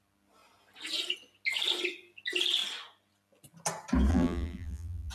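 Three short swigs from a sports water bottle, gulped about half a second apart. About four seconds in there is a click, then a low rumble of movement.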